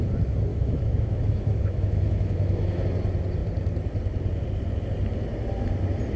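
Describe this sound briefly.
Road traffic.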